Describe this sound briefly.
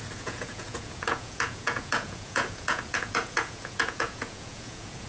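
Light, sharp clicks and taps of small craft items being handled and set down on a work surface.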